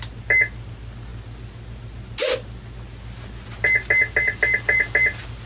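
Radio-control transmitter beeping while binding to the receiver: one short beep, then a quick run of about seven identical short beeps at roughly five a second near the end. A single sharp click about halfway through is the loudest sound.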